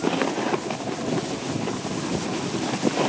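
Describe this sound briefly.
Wind rushing over the phone's microphone together with the scraping hiss of riding down packed snow.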